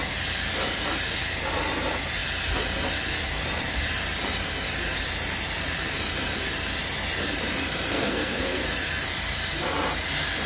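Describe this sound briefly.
Airbrush spraying paint.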